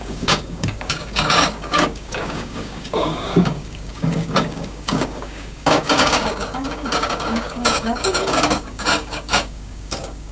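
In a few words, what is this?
wood stove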